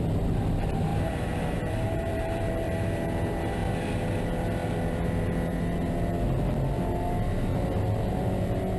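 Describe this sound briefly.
Mazda Miata race car's four-cylinder engine running hard at speed, with wind and road noise from the onboard camera.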